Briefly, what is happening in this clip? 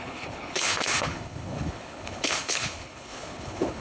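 Airsoft pistol firing about nine sharp pops.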